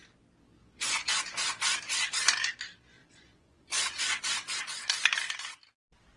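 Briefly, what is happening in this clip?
Gloved fingers scratching at the masking tape on the hub of a freshly spray-painted dispenser part.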